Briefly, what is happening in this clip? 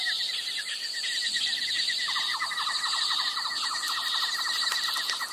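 Birds chirping and calling steadily, with short repeated trills and bursts of rapid chirping.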